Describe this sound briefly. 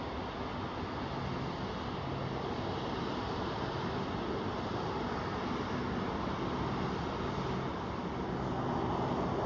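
Boeing 747-8 freighter's four GEnx jet engines running at low taxi power.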